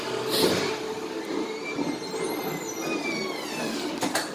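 Steady hum of a ferry's machinery with a high squeal that slides in pitch midway, then a couple of sharp metallic clicks near the end as a deck door latch is worked.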